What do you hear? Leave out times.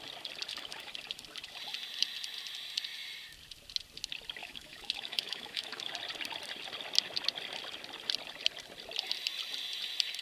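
Scuba diver breathing through a regulator underwater: a hiss on each inhale.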